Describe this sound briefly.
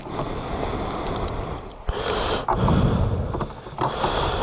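A plastic gas can and its spout being handled: scattered clicks and scraping.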